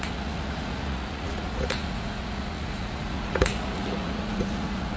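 A steady low mechanical hum, with three sharp clicks spread through it about a second and a half apart.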